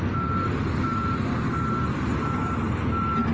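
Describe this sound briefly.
A reversing alarm beeping at one steady pitch, evenly repeated, over the low, steady drone of heavy diesel construction machinery engines.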